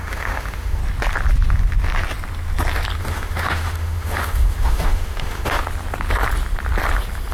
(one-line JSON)
{"title": "Espace culturel Assens, Baumpflege", "date": "2011-10-02 15:11:00", "description": "französiche Gartenpflege im Welschland, Assens Espace culturel", "latitude": "46.61", "longitude": "6.63", "altitude": "646", "timezone": "Europe/Zurich"}